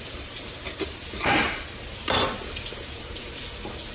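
Two sharp chops of a chef's knife cutting the ends off a bunch of carrots onto a wooden cutting board, a little under a second apart, the first about one and a half seconds in.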